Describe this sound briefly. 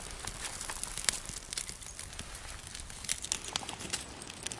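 Fatwood kindling and birch bark being handled while a small wood fire catches and crackles: many small irregular clicks and rustles.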